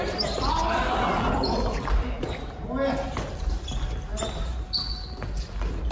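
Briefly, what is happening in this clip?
Family badminton rally: sharp racket hits on the shuttlecock and footfalls on the wooden gym floor, with players' voices calling out, all echoing in the large hall.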